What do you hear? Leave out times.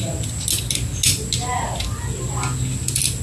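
Metal clicks and clacks of a new Toyota All New Avanza/Xenia front-left car door lock assembly being handled.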